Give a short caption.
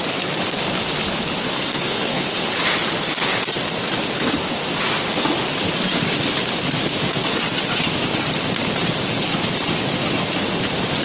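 Wood fire in a small tent stove crackling.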